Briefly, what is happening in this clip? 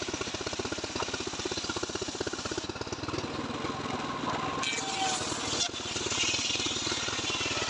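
Homemade engine-driven table circular sawmill (gergaji srekel) running steadily while ripping mahogany boards. The high cutting noise swells and drops back several times as the wood is pushed through the blade.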